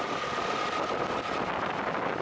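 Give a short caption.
BMW F800GS parallel-twin engine running steadily under way, with a steady whine that wavers slightly in pitch over a constant noise.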